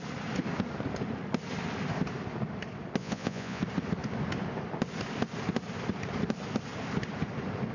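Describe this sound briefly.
Fireworks finale: a continuous barrage of aerial shell bursts, dozens of sharp bangs over dense crackling.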